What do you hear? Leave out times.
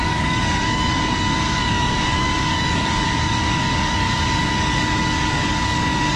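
FPV quadcopter's motors and propellers whining at a steady pitch. Late on the pitch wavers and dips briefly.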